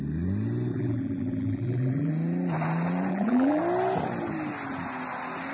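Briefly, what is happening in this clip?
Car engine idling steadily.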